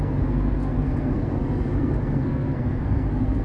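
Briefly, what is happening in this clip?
Road noise inside a moving car's cabin: a steady low rumble of tyres and engine at highway speed.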